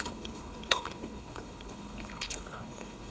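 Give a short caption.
A person chewing and biting food, with soft mouth sounds and scattered sharp clicks.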